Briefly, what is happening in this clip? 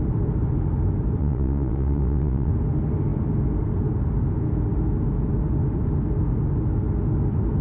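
Steady, deep cabin noise of an Airbus A220 in flight at altitude: its Pratt & Whitney PW1500G geared turbofan engines and the rushing airflow, heard from a window seat beside the engine.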